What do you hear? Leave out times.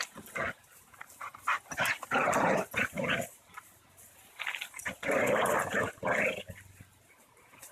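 Two dogs play-growling as they tug a rope toy between them, in irregular bursts.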